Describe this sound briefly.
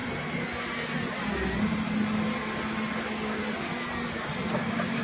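Volvo wheeled excavator's diesel engine and hydraulics running steadily under load, with a whine that drifts in pitch as the boom and stump shear are worked.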